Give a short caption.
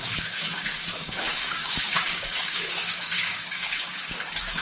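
Water running and splashing steadily, with small clicks scattered through it.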